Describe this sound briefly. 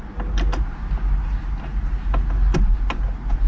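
Irregular small clicks and taps of hand work on the side of a steering wheel, at the small round trim caps covering its security screws, over a low steady rumble.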